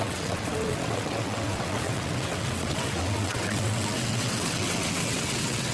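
Heavy rain falling on the street and stall awning, a steady hiss, with the low engine hum of passing traffic growing louder in the second half.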